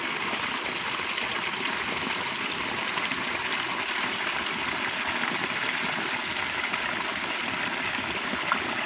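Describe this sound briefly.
Steady rushing of running water, even throughout.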